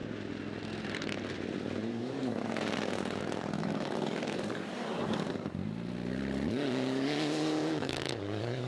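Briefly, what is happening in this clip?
Rally car engine revving hard and shifting up through the gears, the pitch climbing in steps, with tyre squeal as the car slides.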